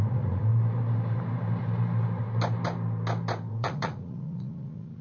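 Six pistol shots fired as three quick double taps within about a second and a half, the pairs coming close together, over a steady low hum.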